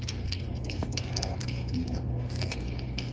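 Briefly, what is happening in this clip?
Prehensile-tailed porcupine gnawing kernels off an ear of corn on the cob: a rapid, continuous run of small crisp crunches and clicks from its teeth, over a steady low hum.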